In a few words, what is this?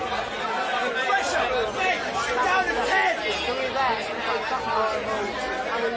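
crowd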